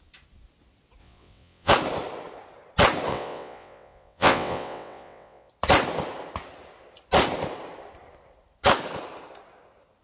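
Six 9mm CZ pistol shots, spaced about one to one and a half seconds apart, each trailing off over about a second.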